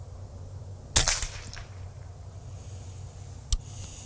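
Air Arms S510 Tactical .25 FAC air rifle firing once about a second in: a sharp crack with a short ringing tail. A shorter, sharp click follows near the end.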